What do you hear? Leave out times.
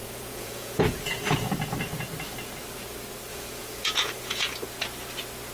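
Knocks and sharp metallic clinks as a metal turntable platter is handled and set down on a workbench.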